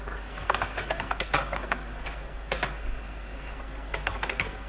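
Computer keyboard typing: a quick run of keystrokes, a pause with a single stray key, then another short burst near the end, over a steady low hum.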